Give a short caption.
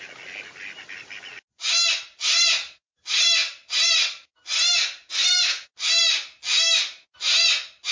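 A short, loud, low animal call.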